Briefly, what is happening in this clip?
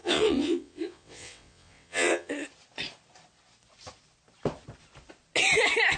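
Boys' short excited shouts and exclamations.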